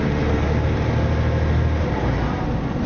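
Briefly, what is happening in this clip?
Volvo B10BLE single-deck bus running under way, heard from inside the saloon: the diesel engine's note rises and falls with speed.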